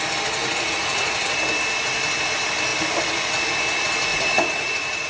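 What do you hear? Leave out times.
Electric stand mixer running steadily at speed, its motor giving a constant whine as the beater whips thick egg yolks in a steel bowl.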